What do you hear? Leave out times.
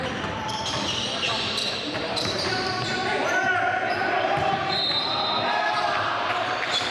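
Live sound of an indoor basketball game echoing in a large gym: a ball bouncing on the hardwood court and players' indistinct voices calling out.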